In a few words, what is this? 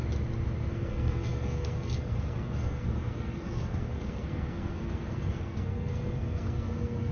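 engine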